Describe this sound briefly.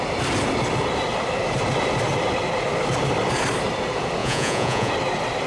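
Train passing at speed, its wheels clacking in quick runs over rail joints, with a faint steady ringing above.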